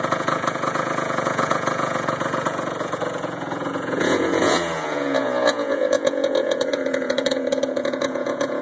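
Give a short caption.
1994 Yamaha Blaster's two-stroke single-cylinder engine running through a DG full exhaust with its spark arrestor and baffles gone, basically a straight pipe: pretty loud.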